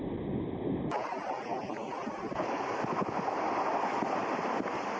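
Wind rushing over the microphone at the open window of a moving train, over the train's steady running rumble.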